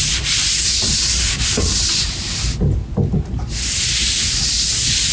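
A cloth rag wiping up a spill on a wooden tabletop: a steady rubbing hiss in strokes. It stops for about a second past the middle, where there are a few light knocks.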